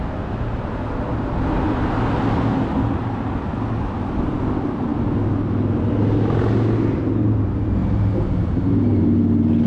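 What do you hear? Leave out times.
Street traffic.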